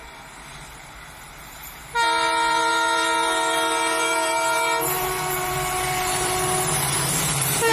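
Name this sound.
train horn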